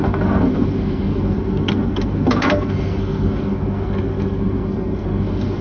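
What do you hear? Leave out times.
A motor running with a steady low hum, with scattered knocks and clicks.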